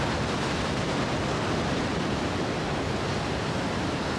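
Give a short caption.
Steady, even wash of ocean surf.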